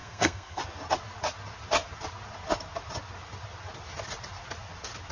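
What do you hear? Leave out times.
A series of irregular sharp knocks and clicks.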